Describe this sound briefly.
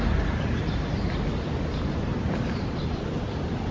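Outdoor garden ambience with a steady background hum and scattered faint bird chirps.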